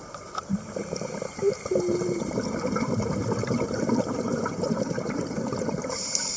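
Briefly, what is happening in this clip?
A scuba diver's regulator breathing underwater.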